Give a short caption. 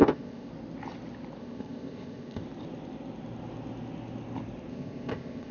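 Fluffy slime being squeezed and poked by hand: soft squishes and small scattered pops and clicks.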